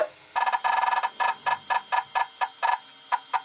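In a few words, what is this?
stepper motor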